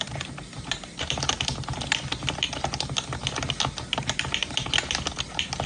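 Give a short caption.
Continuous fast typing on a Happy Hacking Keyboard Professional 2, its contactless (Topre capacitive) switches lubricated with Krytox 105 oil: a dense, unbroken run of keystrokes.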